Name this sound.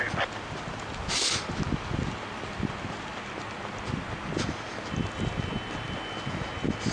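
voice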